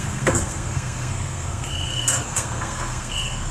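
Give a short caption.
A few light clicks and knocks of plastic and metal parts being handled inside a front-load washing machine's lower cabinet.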